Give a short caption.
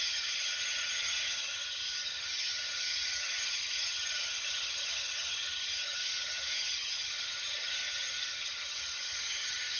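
Small handheld craft dryer running steadily, a whirring fan noise with a faint high whine, drying fresh Crayola marker ink on a sketchbook page.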